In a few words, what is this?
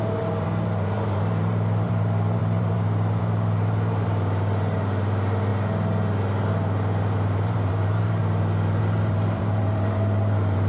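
lawn mower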